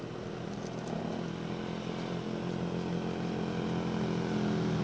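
Motorcycle engine running at a steady pitch, slowly growing louder.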